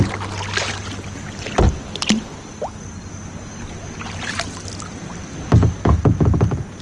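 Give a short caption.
Kayak paddling: the paddle blades dip and splash through the water, with several sharp knocks.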